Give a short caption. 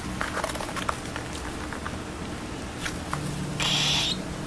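Cockatiel chicks shuffling on a perch in their cage.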